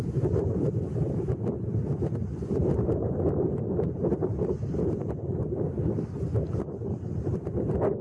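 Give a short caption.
Wind buffeting the microphone: a steady, gusty rumble that rises and falls in strength.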